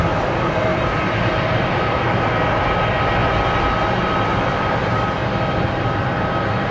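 Jet airliner idling: a constant rumble with a steady, unchanging high whine.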